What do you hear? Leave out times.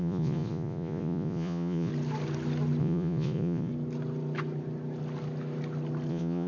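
A motor hums steadily at one unchanging pitch, with a few faint clicks and small splashes over it.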